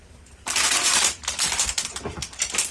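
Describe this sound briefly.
Light clicks and clacks of a plastic electric hot sandwich maker being closed and latched.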